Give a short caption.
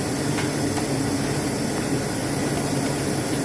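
Steady drone of factory machinery: a constant low hum under an even rushing noise, unchanging throughout.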